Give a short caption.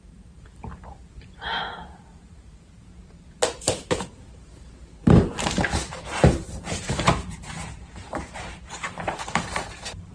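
Notebooks handled on a wooden desk: a few light clicks.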